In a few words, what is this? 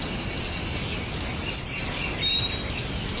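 birds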